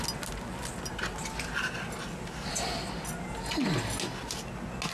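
Paper and thin card being handled and smoothed on a craft mat: soft rustling with a few sharp taps and clicks, the loudest about four and five seconds in.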